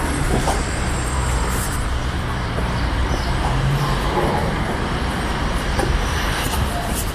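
Street ambience: a steady low traffic rumble with scattered light clicks and knocks.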